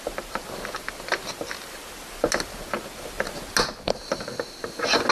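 Wire rudder cable being worked with cutting pliers: small clicks and handling ticks, then one sharp snap about three and a half seconds in as the cable is cut, followed by a run of clicks and rattles from the pliers and cable.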